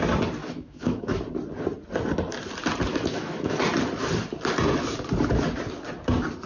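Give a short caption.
Inner packaging of a parcel being unwrapped by hand: uneven rustling and crinkling of the wrapping, broken by several sharp clicks and knocks.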